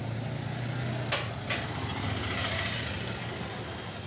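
Steady low hum of a running engine over street noise, with two short sharp clicks about one and a half seconds in.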